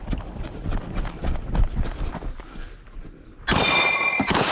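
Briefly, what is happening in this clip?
Rapid strings of gunshots.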